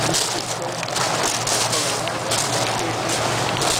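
Steady, fairly loud noise of power-plant machinery with a low hum, and footsteps crunching on gravel now and then.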